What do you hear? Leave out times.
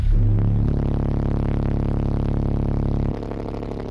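Six Soundstream XXX 15-inch subwoofers, driven by a Soundstream XXX 15000D amplifier at about 13,000 watts, playing a 35 Hz test tone inside the vehicle's cabin as a steady, very loud low drone.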